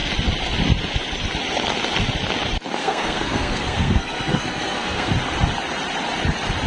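Fast-flowing floodwater rushing, with rain hiss and wind buffeting the microphone in low gusts. The sound drops out for an instant about two and a half seconds in.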